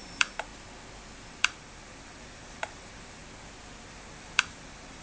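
Five sharp, scattered clicks over a faint steady hiss, the loudest about a second and three-quarters in and near the end.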